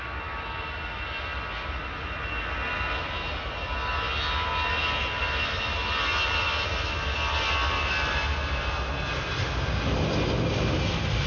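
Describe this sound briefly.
Jet airliner engines running with a steady whine over a rushing noise, growing louder.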